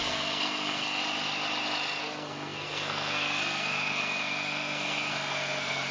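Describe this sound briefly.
International 1455 XL tractor's diesel engine running hard under heavy load, pulling a sled.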